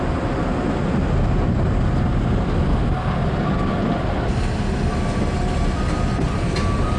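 Steady low rumble of airport apron machinery around a parked Boeing 777-300ER, with wind on the microphone. A faint steady whine joins about halfway through, and a few light footfalls sound on the metal boarding stairs near the end.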